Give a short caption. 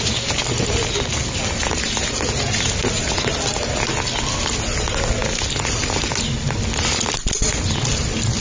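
Mountain bike rolling over a rough, cracked concrete street: a steady crackle of tyres and grit with scattered small clicks.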